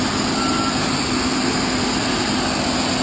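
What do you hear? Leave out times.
John Deere S690 combine harvester running, its engine and threshing machinery making a steady drone.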